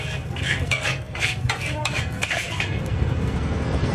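Metal spatula scraping and clanking against a large steel wok in a quick run of strokes as fried rice is scooped out, over a steady low rumble.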